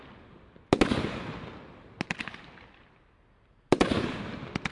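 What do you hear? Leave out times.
Brothers Diamond Princess Category 2 combination roman candle barrage firing shot after shot.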